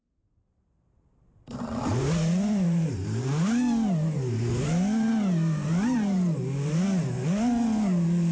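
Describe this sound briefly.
FPV quadcopter's four Xing Camo 2208 2450KV brushless motors and propellers whining, the pitch rising and falling constantly with the throttle.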